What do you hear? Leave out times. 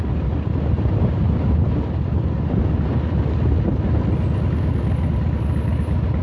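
Motorcycle riding at low speed: the engine's steady low rumble mixed with wind rushing over the bike-mounted phone's microphone.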